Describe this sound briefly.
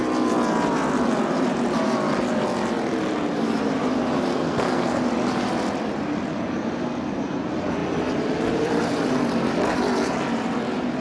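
NASCAR stock cars' V8 engines running hard as a field of cars passes one after another, the engine notes repeatedly sliding down and climbing back up in pitch as the cars shift down and accelerate through the corners.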